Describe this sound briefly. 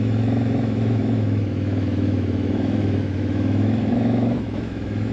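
KTM 1190 Adventure's V-twin engine running at a steady throttle on a dirt trail.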